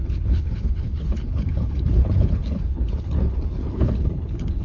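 Land Rover Discovery 3 driving slowly on a rough gravel track, heard from inside the cabin: a steady low rumble of engine and tyres, with small knocks and rattles scattered through it.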